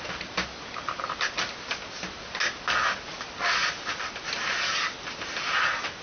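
Hands handling parts during a window air-conditioner frame installation: scattered light clicks and knocks, one sharper knock about two and a half seconds in, with stretches of rustling in the middle.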